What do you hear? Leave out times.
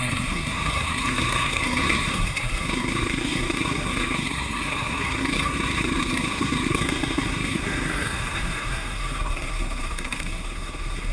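KTM dirt bike engine running while riding, its pitch rising and falling as the throttle is opened and closed.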